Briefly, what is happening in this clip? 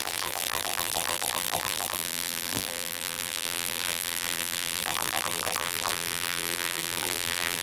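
Shredded taro and pumpkin pancake mixture sizzling in oil in a nonstick frying pan, while a silicone spatula presses and pats it flat in repeated clusters of quick scraping taps.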